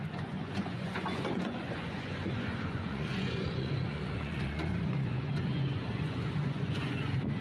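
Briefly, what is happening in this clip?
Old garbage compactor truck's engine running steadily while its packer works the load, with several sharp clanks from the hopper. The compactor's chain is slipping, which the operator puts down to it being very loose from age.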